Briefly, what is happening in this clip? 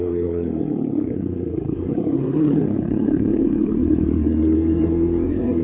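Yamaha MT15's single-cylinder engine running through an SC Project full-system exhaust while being ridden, its pitch rising and falling over and over as the throttle opens and closes.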